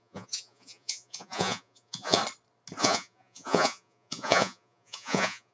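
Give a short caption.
Shrink-wrapped Topps Tier One baseball card boxes being slid, shuffled and set down on a table by hand.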